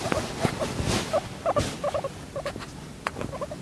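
Guinea pig making short calls in quick little clusters, with fabric rustling in the first couple of seconds.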